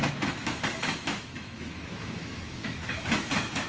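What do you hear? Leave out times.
Double-stack intermodal container train rolling past.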